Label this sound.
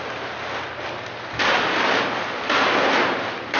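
bag of clay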